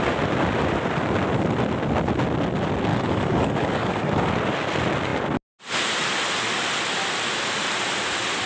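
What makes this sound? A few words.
wind and rain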